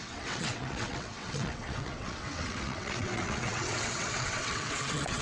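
Lego train running on its plastic track: a steady low rumble of motor and wheels, with a few faint clicks.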